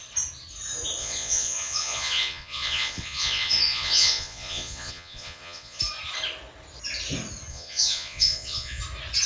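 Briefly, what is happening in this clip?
Red-faced and sea green parrot finches calling together: a busy, continuous run of short high-pitched chirps mixed with brief thin whistles.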